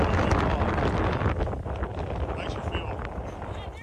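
Wind buffeting the microphone on an open boat on the river: a loud, rushing rumble that eases a little toward the end.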